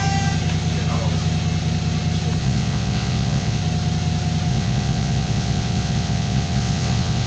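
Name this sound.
bus engine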